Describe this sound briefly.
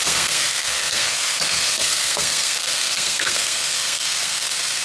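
Potatoes, carrots and celery sizzling in a metal pot as they are stirred, with scattered clicks of the spoon knocking the pot.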